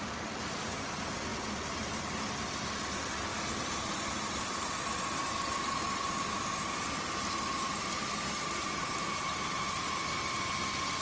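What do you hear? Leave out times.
Textile fiber opening machine running: its electric motors, belt drives and spinning opener rollers tearing waste fabric into fiber make a loud, steady mechanical noise.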